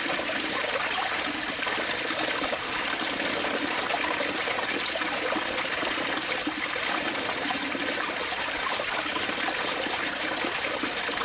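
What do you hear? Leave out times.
Steady running water, like a trickling stream, unbroken throughout.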